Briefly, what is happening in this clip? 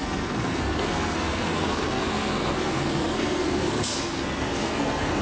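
Heavy diesel trucks running at close range while they labour on a steep road, with a few short air-brake hisses.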